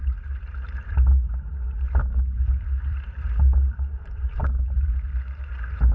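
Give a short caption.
Fluidesign single scull being rowed at a steady stroke.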